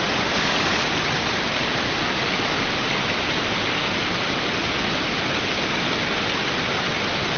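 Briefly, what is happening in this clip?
Mountain stream rushing over rocks and stones, a steady, unbroken sound of running water.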